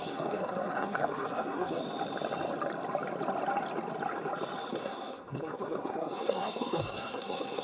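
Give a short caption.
Scuba diver breathing underwater through a regulator: hissing inhalations at irregular intervals over a steady bubbling rush of water against the camera.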